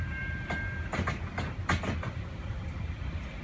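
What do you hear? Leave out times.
Freight train rolling away: a steady low rumble of the wheels on the rails with scattered clicks from wheels over rail joints.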